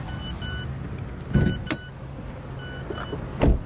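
Mazda 2 interior warning chime beeping in short double tones while the driver's door stands open, with a thunk and a sharp click about one and a half seconds in as the bonnet release is pulled. Near the end the driver's door is shut with a loud thump.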